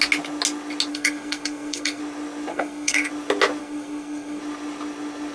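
Soft clicks and taps of a silicone spatula scraping thick chocolate cream from a plastic chopper bowl and knocking against a glass dessert cup, the loudest taps about three seconds in. A faint steady hum runs underneath.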